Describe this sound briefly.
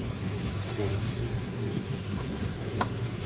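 Steady low mechanical hum of a workshop.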